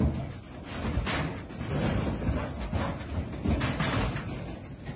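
A giraffe's hooves knocking and banging on a truck's metal crate and loading ramp as it bolts out: several loud knocks over a low rumble, the biggest about a second in and again around four seconds in as it leaps down the ramp.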